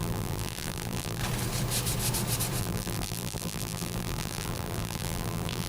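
Fingertip rubbing powder eyeshadow onto the skin of the arm to swatch it: faint, quick rubbing strokes in several spells, over a steady low electrical hum.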